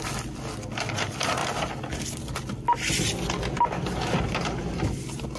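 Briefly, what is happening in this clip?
Checkout barcode scanner beeping as items are scanned.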